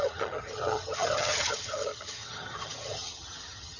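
African wild dogs giving short, bird-like twittering calls while feeding at a kill, with a sharp noisy burst about one and a half seconds in.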